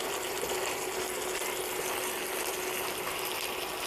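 Minced pork with chopped onion and peppers frying in a pan, a soft even sizzle with a few faint clicks, and a faint steady hum underneath.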